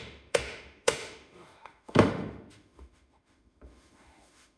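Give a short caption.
A run of knocks and clunks from the cast-iron parts of a Chas Parker 288½ bench vise being fitted together, as the movable jaw's square slide is pushed into the body. The knocks come in clusters.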